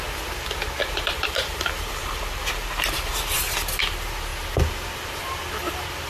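Oracle cards being handled: a scatter of light clicks and taps, with one heavier soft thud about four and a half seconds in.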